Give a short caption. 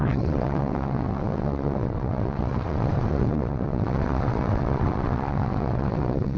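Wind rushing over the microphone of a paraglider pilot in flight: a steady low rush of airflow, with a few short, sharper gusts.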